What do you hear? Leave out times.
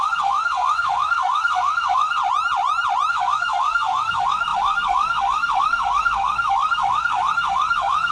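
Ambulance siren: a slow wail that rises, falls and rises again.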